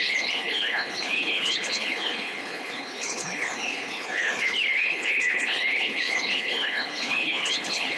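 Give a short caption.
A dense chorus of many small birds chirping and twittering over a faint steady background hiss.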